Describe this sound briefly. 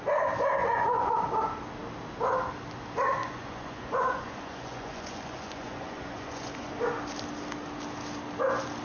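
A dog barking repeatedly.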